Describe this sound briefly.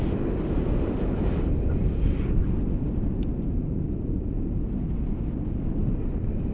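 Wind from flight rushing over the microphone of a pole-mounted action camera on a tandem paraglider: a steady, dense low rumble with a few stronger gusts.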